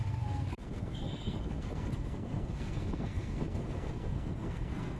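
Steady road noise from riding along a street: a vehicle engine and wind rumbling on the microphone, with a brief dropout about half a second in.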